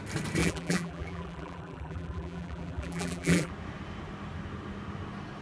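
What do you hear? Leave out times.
Handling noise from a stiff canvas-and-leather shoe upper being turned close to the microphone.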